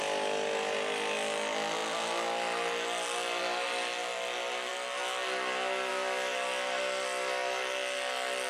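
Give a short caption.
Stock altered garden tractor's engine running hard under full load as it pulls a weight-transfer sled.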